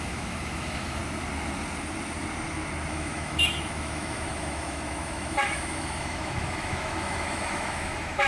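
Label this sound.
truck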